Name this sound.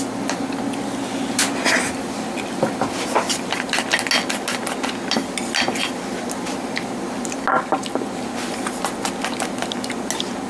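chopsticks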